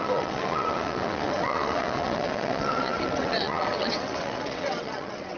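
Dogs giving several short, high yips and whines over a steady din of crowd chatter at a dog show.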